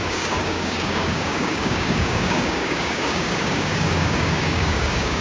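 Steady hiss of falling rain, even throughout.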